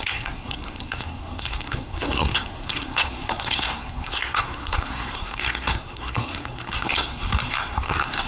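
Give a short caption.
A hand squeezing and kneading a cup of gel parfait, gelatin cubes in a creamy layer, making faint, irregular wet crackling and squishing as the cubes break apart.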